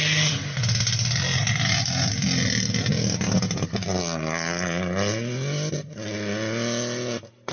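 Rally cars at full throttle on a special stage, engines revving hard. The engine pitch drops and climbs again about halfway through, and the sound breaks off abruptly a few times.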